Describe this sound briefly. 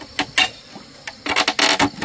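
Machete blade chopping into the wall of a green bamboo culm to cut a hole.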